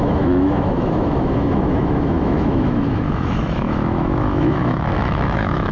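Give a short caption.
Husqvarna motocross bike's engine revving hard, its pitch climbing and dropping back again and again as the rider works the throttle and shifts, heard close up from the rider's helmet camera.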